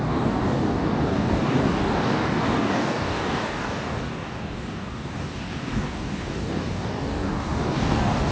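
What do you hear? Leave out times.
Rough ocean surf breaking and washing up the beach: a loud, steady rush of water that swells and eases as the waves roll in.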